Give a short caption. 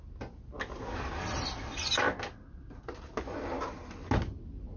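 A plastic-cased VCR being handled and turned around on a tabletop, with its power cord moved about.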